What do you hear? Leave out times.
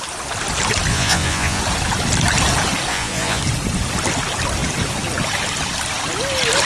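Small waves lapping on the shore.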